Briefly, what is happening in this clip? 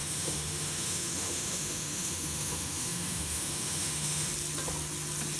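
Onion-tomato masala sizzling in hot oil in a non-stick pot while a wooden spoon stirs it, with a few faint clicks of the spoon against the pot; this is the masala being fried down.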